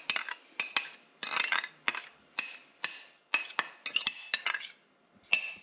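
Metal spoon scraping and clinking against a ceramic bowl as mayonnaise is scooped out. It is a quick run of sharp clinks with short scrapes between them, with a brief lull near the end.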